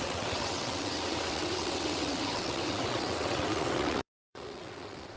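Steady rushing wind noise, which cuts out suddenly about three and a half seconds in and comes back as a quieter hiss after a brief gap of silence.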